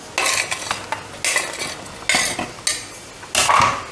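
Kitchen knife cutting pitted dates on a plastic cutting board: about half a dozen sharp knocks at uneven intervals.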